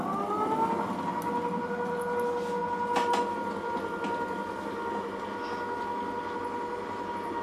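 Borosil cold press slow juicer switched on with a click. Its motor whines up to speed within about a second, then runs with a steady hum as oranges are pressed down the feed chute. There are a couple of brief knocks about three seconds in.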